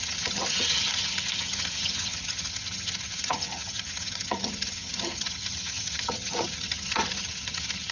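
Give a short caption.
Semolina-coated croaker fish sizzling in coconut oil on a flat tawa, with scattered clicks and scrapes of a metal spatula as the pieces are turned over.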